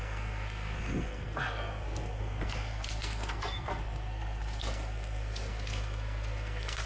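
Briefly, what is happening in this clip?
Forestry harvester's diesel engine running steadily under load.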